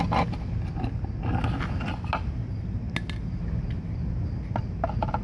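Scattered clicks and light knocks of a spring-loaded alligator clamp being handled and clipped onto the edge of a plywood board, the sharpest click almost two and a half seconds in.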